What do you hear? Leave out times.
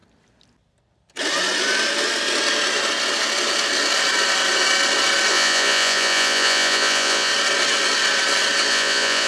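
Two light clicks.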